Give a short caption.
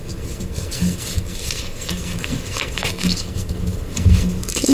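A small square of origami paper being folded and creased by hand: faint scattered crisp rustles and clicks of the paper.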